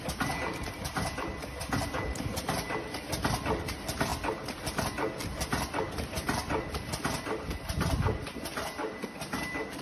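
Honetop HTL-320 vertical form-fill-seal powder packing machine running, with a continuous rapid, irregular clatter of clicks and knocks from its moving parts over a steady mechanical noise. A thin high tone comes and goes.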